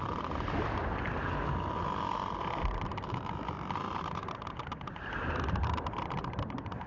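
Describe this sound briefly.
Underwater sound of agitated sperm whales: dense, rapid trains of clicks over a rushing churn of water.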